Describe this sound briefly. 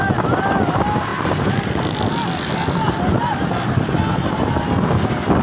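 Wind buffeting the microphone over a steady rush of road and engine noise from a moving donkey cart with motorcycles riding alongside, with people shouting throughout.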